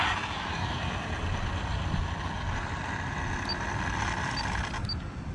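Steady low rumble of truck traffic on the road, with a brief hiss just after the start and a few faint short high beeps in the second half.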